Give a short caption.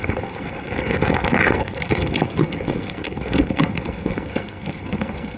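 Underwater sound picked up by an action camera in its housing on the seabed: a steady crackle of small clicks over water noise.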